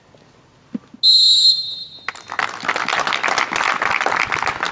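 A referee's whistle blown in one short, steady, high blast, followed about a second later by a crowd of players and spectators clapping.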